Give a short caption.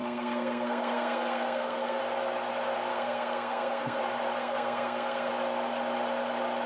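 Microwave oven started.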